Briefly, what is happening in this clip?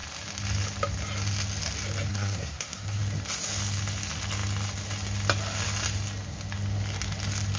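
Slices of Chinese New Year cake sizzling as they pan-fry in oil in a wok, with occasional sharp clicks and scrapes of a metal spatula turning them.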